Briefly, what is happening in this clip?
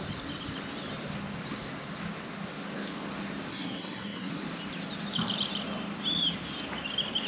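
Outdoor ambience: small birds chirping and singing throughout over a steady background hiss, with a few sharp knocks.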